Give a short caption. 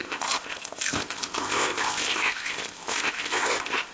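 A person eating a saucy cheeseburger close to the microphone: bites, wet chewing and lip smacks in an irregular stream of clicks.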